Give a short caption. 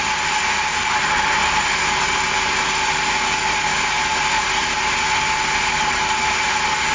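Large vertical log bandsaw running steadily with no cutting: a constant machine hum and whine with several held tones and no change in pitch or load.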